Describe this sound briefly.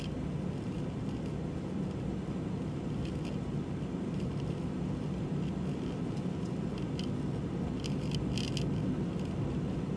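Steady road and engine noise heard from inside a car's cabin while driving through a road tunnel.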